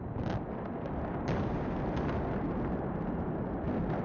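Explosive demolition charges going off in a rapid string as the Georgia Dome implosion begins. There is a continuous heavy rumble with sharper cracks about half a second, a second and a half, two seconds and four seconds in.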